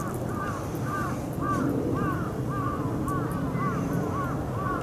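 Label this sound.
bird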